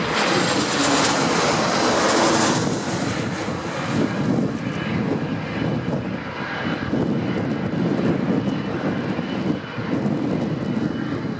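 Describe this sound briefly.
Boeing 777-200ER's twin GE90 turbofans running at taxi power as the airliner rolls slowly by, a steady jet rumble and hiss.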